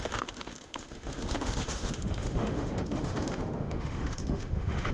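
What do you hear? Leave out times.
Wind buffeting the camera's microphone as a downhill mountain bike rides fast over loose rock, stone steps and paving, with the bike's parts clattering and knocking over the bumps.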